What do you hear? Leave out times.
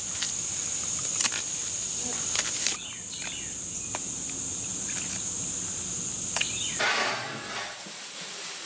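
Insects droning steadily at one high pitch in a summer garden, with a few scattered sharp clicks.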